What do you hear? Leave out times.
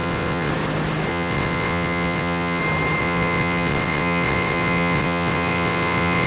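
Steady rush of a stream cascading down bare rock.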